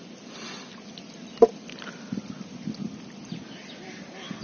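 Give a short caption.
A hand sloshing and squelching through shallow muddy water in a hole while feeling for catfish, with small irregular splashes.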